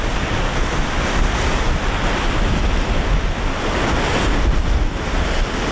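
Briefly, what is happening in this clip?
Ocean surf breaking and washing in a continuous rush, with wind buffeting the microphone as a heavy low rumble.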